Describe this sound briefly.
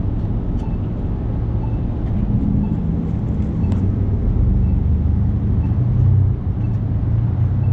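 Steady low engine rumble of motor traffic.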